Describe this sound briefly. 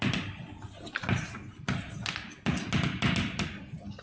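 Chalk tapping and scraping on a blackboard while writing.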